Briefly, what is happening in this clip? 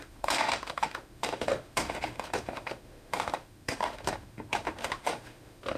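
Hands moving false-eyelash boxes in and around a clear plastic organizer tray in a drawer: irregular light clicks and clacks of plastic and cardboard knocking together.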